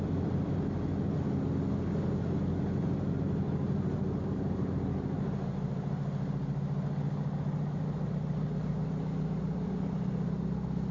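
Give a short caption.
Ferry's engines running with a steady low drone and hum.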